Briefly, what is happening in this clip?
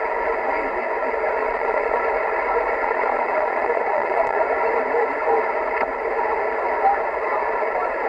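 Kenwood TS-50 HF transceiver's speaker receiving a 14.200 MHz upper-sideband signal: a steady, thin, telephone-like hiss of band noise with a weak voice buried in it.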